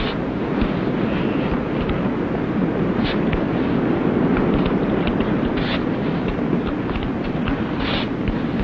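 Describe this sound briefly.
A shovel digging in sand, heard as a few short, irregular scrapes over a steady rushing background noise.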